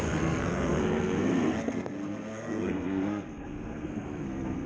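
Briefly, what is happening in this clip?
Racing vehicle engine at high revs, its pitch climbing and dropping again and again as it accelerates, shifts and backs off through the course.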